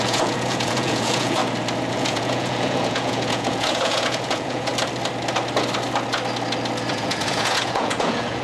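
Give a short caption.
A rescue litter creaking and cracking under a destructive pull test. Many sharp cracks and snaps sound as its bed deforms, over the steady hum of the motor-driven loading rig.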